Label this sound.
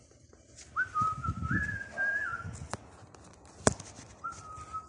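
whistling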